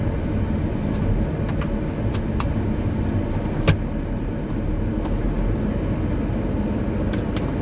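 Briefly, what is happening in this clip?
Car driving slowly along a rough dirt road: a steady low engine and road rumble with scattered knocks and rattles.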